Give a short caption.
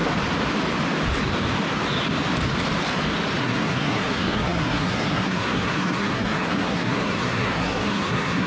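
Water falling steadily into a fish pond, a constant even rush, with a few faint short high sounds here and there.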